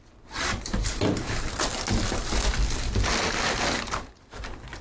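Plastic shrink wrap crinkling and tearing as it is cut and pulled off a trading-card box, with a few sharp clicks. It starts about half a second in and dies down about four seconds in.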